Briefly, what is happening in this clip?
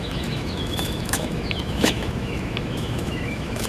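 Whole Vidalia onions sizzling directly on hot charcoal, with scattered sharp pops and crackles over a steady low hiss.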